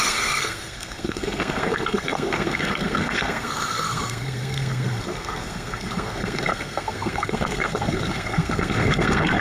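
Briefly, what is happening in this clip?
Scuba breathing through a regulator underwater.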